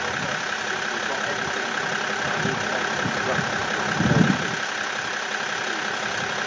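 Distant Lockheed TriStar on approach: a steady jet roar from its Rolls-Royce RB211 turbofans with a steady whine over it. A brief louder low sound comes about four seconds in.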